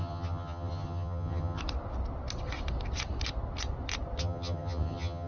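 Irregular small, sharp metallic clicks and scraping as the tailcap is screwed back onto the body of a Streamlight ProTac 90X flashlight, several clicks a second at times.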